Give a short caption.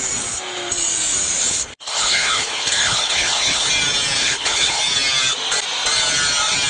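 Angle grinder with an abrasive disc grinding a steel machete blade made from a car leaf spring: a steady, high grinding hiss.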